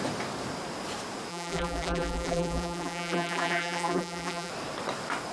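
Scattered light knocks and clicks of someone moving about and handling tools, with two heavier thuds about half a second apart near the middle and a brief rustle after them.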